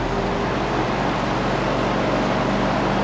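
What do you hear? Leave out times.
Kenmore automatic box fan running.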